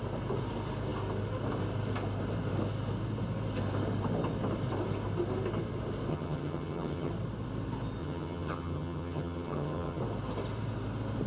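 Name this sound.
excavator engine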